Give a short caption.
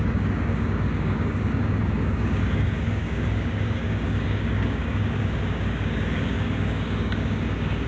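Car engine running, heard from inside the cabin as a steady low hum.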